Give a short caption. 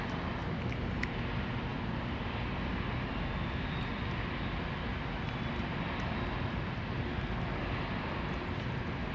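Steady, even outdoor background rumble, like distant engine noise, with a few faint clicks scattered through it.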